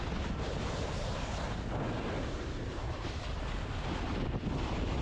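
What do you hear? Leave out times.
Loud, steady wind rush buffeting the microphone of a camera carried by a snowboarder riding fast downhill.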